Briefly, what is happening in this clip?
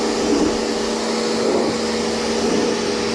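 Water spray washer running with a steady motor hum while its jet hisses against a heavily dust-clogged air-condensing unit, the hiss swelling and fading as the spray sweeps back and forth.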